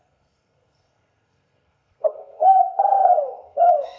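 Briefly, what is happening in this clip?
Spotted dove cooing.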